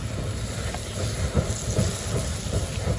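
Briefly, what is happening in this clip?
Ground-meat kebabs sizzling on flat skewers over a charcoal grill, with many small crackles from fat dripping onto the coals. Wind rumbles on the microphone underneath.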